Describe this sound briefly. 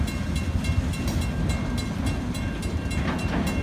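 Freight train cars rolling steadily through a level crossing, a continuous low rumble with wheel clatter on the rails, and the crossing's warning bell ringing in quick, even strokes over it.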